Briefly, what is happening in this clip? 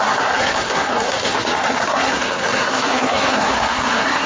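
Small pedal go-kart's plastic wheels rolling over a rough track, a steady rattling rumble that fades as the kart moves away.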